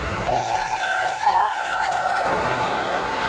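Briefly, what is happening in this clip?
Three-cylinder steam locomotive 60163 Tornado (LNER Peppercorn A1 Pacific) running through at speed: a deep rumble as it approaches.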